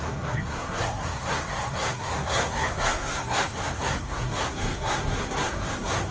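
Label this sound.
hand saw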